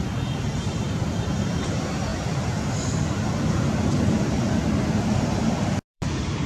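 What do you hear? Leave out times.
Steady low rumble of outdoor background noise.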